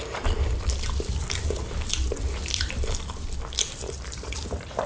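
A person chewing a mouthful of white rice and potato fry eaten by hand, with many short wet clicks from the mouth.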